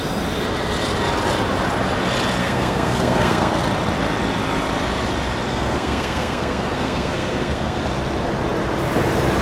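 Steady outdoor urban background noise: an even hum of distant traffic.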